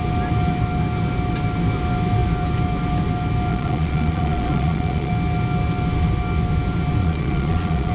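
Boeing 777-200ER cabin noise while taxiing: the jet engines at low taxi power give a steady low rumble with a steady whine of several tones.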